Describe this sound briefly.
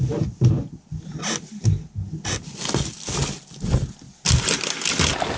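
Rummaging through plastic grocery bags and snack packets on shelves and in overhead cabinets: bags crinkling and rustling, with scattered knocks and clicks as things are moved.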